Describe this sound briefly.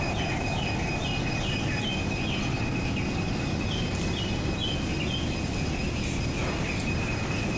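Outdoor background noise: a steady thin high-pitched tone throughout, with repeated runs of quick, short, high chirps from small birds over a low even rumble.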